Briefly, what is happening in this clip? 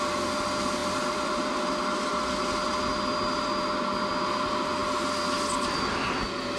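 A vacuum cleaner running steadily with a high motor whine. The pitch of its rushing air wavers now and then as the nozzle is worked over a surface.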